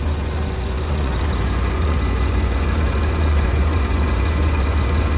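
Car engine idling steadily, a constant low hum, with its variable-displacement air-conditioning compressor running.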